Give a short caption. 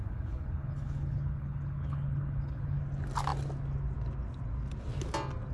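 Heat pump outdoor unit running steadily in heating mode, a constant low hum from the compressor and condenser fan, with its suction pressure pulled into a vacuum.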